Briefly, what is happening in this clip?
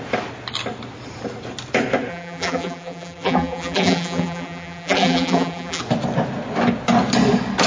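Irregular clicks, taps and scrapes of metal and plastic as an Acura RSX door latch and lock actuator assembly is worked with a screwdriver and handled inside the door.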